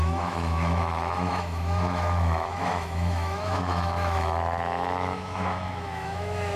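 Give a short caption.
Electric SAB Goblin 500 RC helicopter in flight: a steady low rotor drone under a motor whine that bends up and down in pitch and swells in loudness as it manoeuvres.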